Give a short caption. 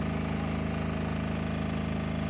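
Motoyama SE9000 silent diesel generator's engine running at a steady speed inside its soundproof enclosure.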